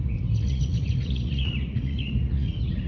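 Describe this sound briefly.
Several songbirds singing and chirping at once, a busy mix of short trills and calls over a steady low hum.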